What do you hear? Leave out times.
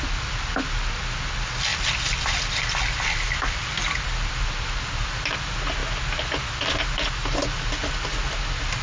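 Plastic water bottle being opened with a few clicks of the cap.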